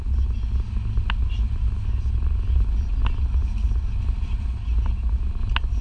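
Car driving along a road, heard from inside the cabin: a steady low road-and-engine rumble, with three light ticks about two seconds apart.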